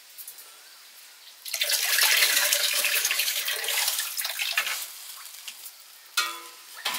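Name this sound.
pouring water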